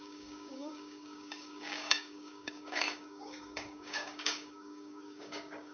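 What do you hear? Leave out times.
Electric clothes iron being pushed and scraped over cloth on a pressing table, with several sharp clicks and knocks.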